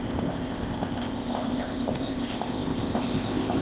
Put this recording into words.
Die Herrengasse liegt Mitten im Zentrum von Graz und ist die größte Einkaufsstraße. Die Aufnahme wurde exakt in der Mitte der Herrengasse mit einem H2n zoom gemacht.